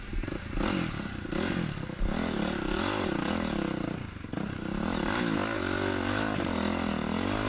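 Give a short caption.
Honda CRF four-stroke dirt bike engine revving up and down under load.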